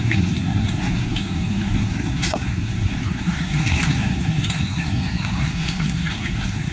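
Water trickling and splashing, with scattered small clicks and one sharp click about two and a half seconds in.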